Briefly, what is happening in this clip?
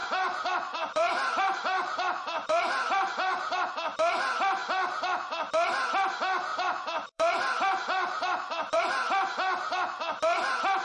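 A man laughing loudly and without a break, in a steady run of short repeated "ha"s from a looped film clip.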